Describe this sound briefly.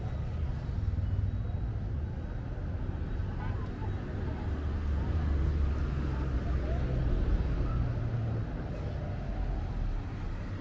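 Street ambience of road traffic.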